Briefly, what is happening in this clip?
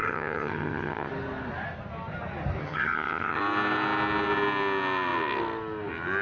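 Young calves mooing.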